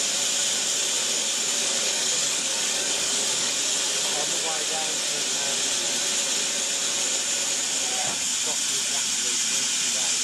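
BR Standard Class 4MT 2-6-0 steam locomotive standing with steam escaping in a steady hiss. Faint voices come through late on.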